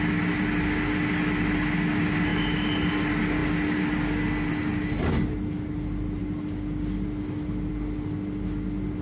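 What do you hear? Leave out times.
Steady electrical hum of a Pesa Elf electric multiple unit standing at a platform, heard from inside the carriage.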